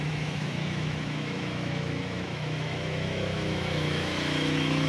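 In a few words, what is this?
vehicle engine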